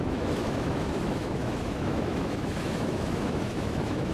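Steady wind buffeting the microphone over a constant wash of open water, with no distinct engine or horn standing out.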